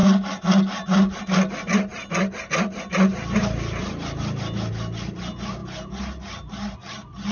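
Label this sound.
hand saw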